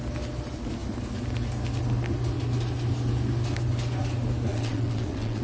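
Front-loading clothes dryer running: a steady low hum and rumble that grows slightly louder about one and a half seconds in.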